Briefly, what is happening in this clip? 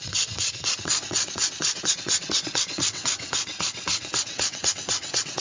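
A hand rapidly patting and pressing a crumpled plastic film onto wet alcohol ink on card, a fast, even run of crinkling, rustling taps that starts just after the opening and keeps going.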